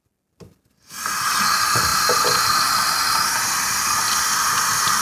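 Bathroom sink faucet turned on about half a second in, then tap water running steadily into the sink.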